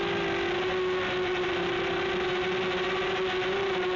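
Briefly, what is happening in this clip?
A small motor running at a steady speed, one constant droning whine that wavers slightly in pitch a few times.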